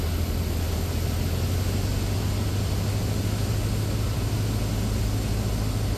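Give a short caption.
Cessna A152 Aerobat's four-cylinder Lycoming O-235 engine and propeller running steadily on approach, a constant low drone with rushing noise over it.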